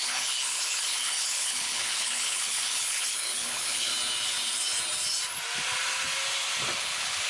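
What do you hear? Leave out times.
Angle grinder with an abrasive cut-off disc cutting through the steel shell of a sealed AC compressor: a harsh grinding hiss over a motor whine.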